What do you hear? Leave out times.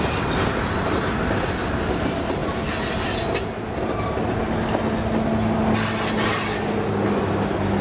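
Freight cars of a slow train rolling past: covered hoppers and a tank car, their steel wheels rumbling on the rails with spells of high-pitched wheel squeal.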